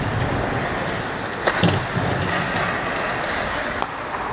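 Ice hockey skates carving and scraping on the ice as a steady hiss, with sharp knocks of stick and puck play, loudest about one and a half seconds in and again near the end.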